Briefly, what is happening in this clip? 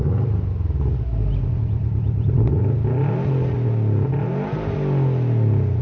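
Subaru WRX STI turbocharged 2.5-litre flat-four exhausts being revved while stationary. First comes a 2008 STi with an Invidia downpipe and Magnaflow cat-back, blipped up and down several times.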